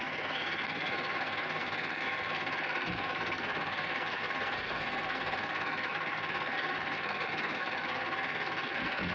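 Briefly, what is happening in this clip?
Home-movie film projector running: a steady mechanical whirr with the rapid clatter of the film transport and a constant hum.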